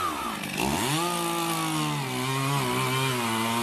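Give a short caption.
Chainsaw cutting through boards on a wooden pallet stack, held at high speed in three long cuts.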